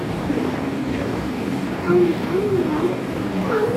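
A few short wavering voice-like calls over a steady background hum, the last rising near the end.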